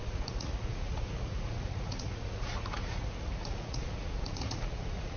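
Scattered clicks from a computer mouse and keyboard, some in quick pairs, with a quick run of several clicks near the end, over a steady low hum.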